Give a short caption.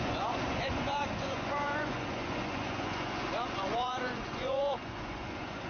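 A small motor vehicle running along a gravel road, with steady engine, tyre and wind noise. A few short voice-like sounds rise and fall over it several times.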